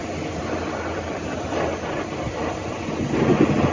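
Oxy-fuel torch flame rushing steadily as it heats a steel rod red-hot for bending, with a louder, rougher stretch a bit after three seconds in.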